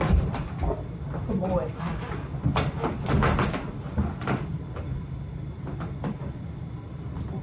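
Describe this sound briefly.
A puppy and its handler moving about on a wooden floor.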